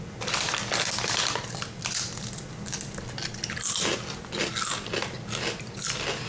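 Crunching of potato chips being bitten and chewed close to the microphone, with a series of sharp crunches starting about half a second in and more bites around four and five seconds.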